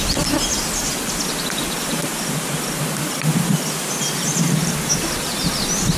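Small birds chirping in short, high calls over a faint steady outdoor hiss, with a few thin clicks, the clearest a little past the middle.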